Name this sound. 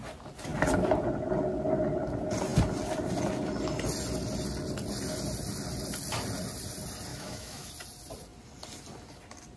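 turntable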